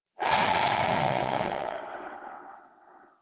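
A long, deep breath out through the mouth during a slow breathing exercise. It starts suddenly about half a second in and fades away over about three seconds.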